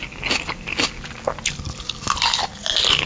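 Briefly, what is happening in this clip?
Close-miked chewing of crisp lettuce leaves: a continuous run of wet crunches and crackles, with a few sharper bites standing out.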